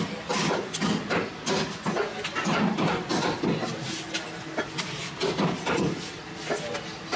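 Butcher's cleaver chopping bone-in beef on a round wooden chopping block: a run of sharp knocks, often several a second, with short pauses between runs.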